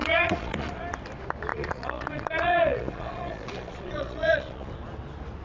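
Players' voices shouting short calls and chatter across the ballpark, with a few sharp clicks in between.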